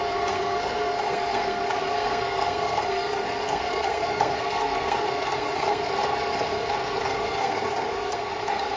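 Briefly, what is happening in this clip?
Electric drum-type sewer snake running, its 18-inch drum spinning the steel cable in the drain line.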